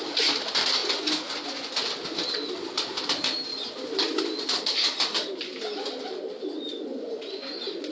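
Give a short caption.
A loft full of desi high-flyer pigeons cooing together in a steady low chorus, with bursts of rustling and a few thin high chirps mixed in.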